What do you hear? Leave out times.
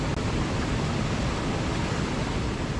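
Small waterfall cascading over boulders into a rock pool: a steady rush of falling water.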